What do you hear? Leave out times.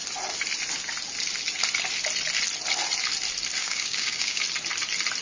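Marinated chicken pieces deep-frying in hot oil in a kadai, a steady sizzle and crackle. A metal slotted ladle stirs through the oil.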